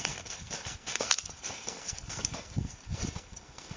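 Footsteps of two people walking through snow: irregular soft thuds, with a couple of sharper clicks just over a second in.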